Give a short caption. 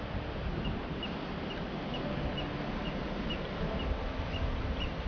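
Wind buffeting the microphone on an exposed sea cliff.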